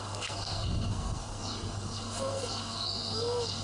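Birds calling: one high call that rises and then holds, about three seconds in, with two short low arched notes shortly before it. A few light rustles, from the cat rolling in the grass, over a steady low hum.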